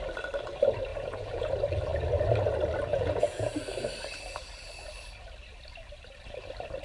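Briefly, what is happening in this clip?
Scuba breathing heard underwater through a regulator: slow cycles of inhaling and exhaling.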